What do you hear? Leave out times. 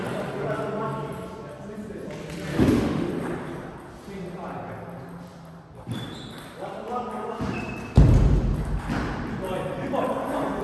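Indistinct voices echoing in a large sports hall.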